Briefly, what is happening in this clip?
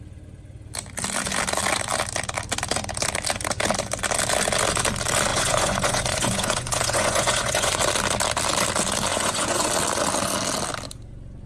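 A car tyre rolling slowly over foam tubes and crushing them.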